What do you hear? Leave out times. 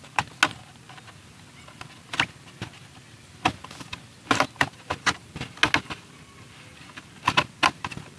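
Thin plastic bottle clicking and crackling as it is handled and worked by hand: irregular sharp clicks, some single and some in quick clusters.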